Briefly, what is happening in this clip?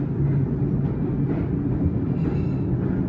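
A New York City Subway 4 train running, heard from inside the car: a steady, loud rumble of wheels on rail under a low motor hum.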